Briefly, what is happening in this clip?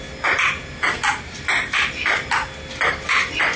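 Table tennis rally.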